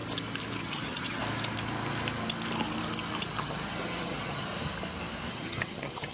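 Chocolate Labrador retriever eating raw meat off a plate: wet licking, smacking and chewing, heard as a rapid, irregular string of small clicks.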